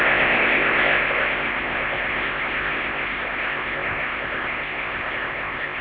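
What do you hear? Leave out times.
Upright vacuum cleaner running: a steady hiss with no orchestra playing over it.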